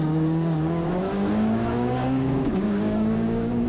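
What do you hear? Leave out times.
Citroën C2 R2 rally car's engine, heard from inside the cockpit, running hard at high revs.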